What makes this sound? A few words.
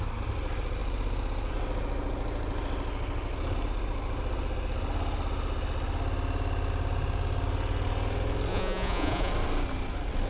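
motorcycle engine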